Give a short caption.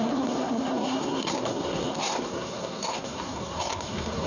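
Model steam beam engine running under steam.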